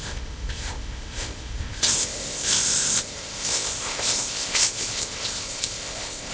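A series of short hissing strokes as a brown toupee is groomed by hand: brushed or sprayed over, about two strokes a second, starting about one and a half seconds in.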